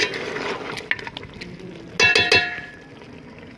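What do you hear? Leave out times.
Beef qeema simmering and sizzling in an aluminium pot, with sharp ringing metal knocks as an aluminium plate is handled against the pot.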